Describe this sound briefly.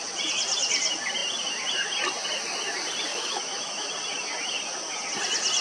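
Tropical forest ambience.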